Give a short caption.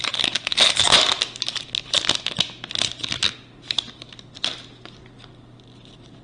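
Foil wrapper of a Topps Opening Day baseball card pack crinkling and tearing as it is pulled open by hand.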